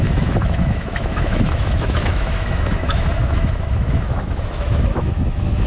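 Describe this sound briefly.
Sur-Ron electric dirt bike ridden along a bumpy dirt trail: a thin electric-motor whine wavers with speed over heavy wind rumble on the microphone. Short knocks and rattles come from the bike going over bumps.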